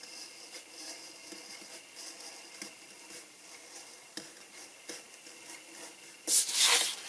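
Craft knife blade slowly cutting through a paper template on a cutting mat: faint scratching with a few small clicks. About six and a half seconds in, a louder, brief rustle of paper as the sheet is shifted.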